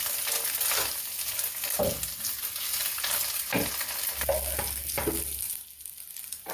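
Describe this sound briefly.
Egg-coated slices of wajik sizzling in hot oil in a frying pan, with a wooden spatula knocking and scraping against the pan.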